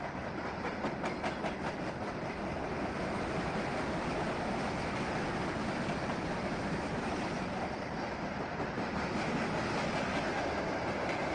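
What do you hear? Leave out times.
Freight train of tank cars and boxcars rolling past close by, its wheels clattering steadily over the rail joints.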